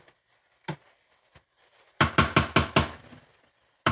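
Spatula stirring food in a skillet and knocking against the pan. There are a few light clicks, then about two seconds in a quick run of around six sharp knocks, the loudest part.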